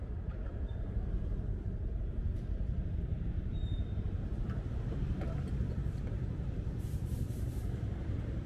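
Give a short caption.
City road traffic heard from a moving vehicle: a steady low rumble of engines and tyres, with vehicles passing and changing pitch.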